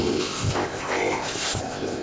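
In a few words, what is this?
hose nozzle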